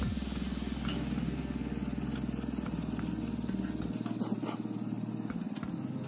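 Motorcycle engine of a homemade rice-field tractor running steadily as the tractor drives along.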